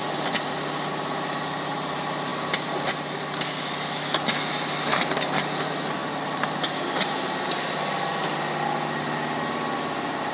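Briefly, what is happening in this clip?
Shisha tobacco cartoning machine running as it packs small tobacco packs into a larger carton: a steady mechanical whir.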